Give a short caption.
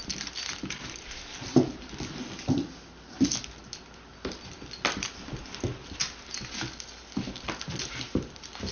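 A puppy playing rough, with small dog noises, scuffling, and frequent light metallic jingles and clicks.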